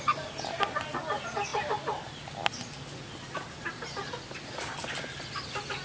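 Chickens clucking in short, repeated calls, with scattered light clicks.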